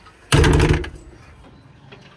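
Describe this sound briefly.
Heavy machinery.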